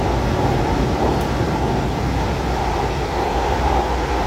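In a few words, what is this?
train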